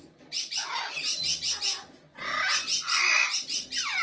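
Pet white cockatoo giving harsh, grating chatter in two bursts with a short lull between.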